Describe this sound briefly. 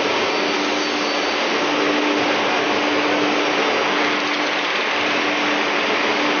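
Beam saw with 11 kW saw units running through its cutting cycle: a loud, steady whir with a steady low hum underneath, unchanging throughout.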